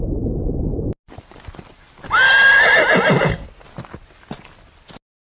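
A horse whinnying: one loud, high neigh of about a second with a wavering pitch, followed by a few sharp hoof clicks. Before it, a low steady noise stops abruptly.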